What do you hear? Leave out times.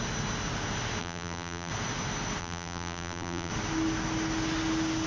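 Steady machinery noise of a factory floor with belt conveyors running, and a thin high whine held throughout.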